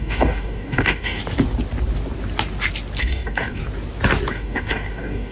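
A cat chewing a treat: faint, irregular little crunches and clicks, the sharpest about a second in.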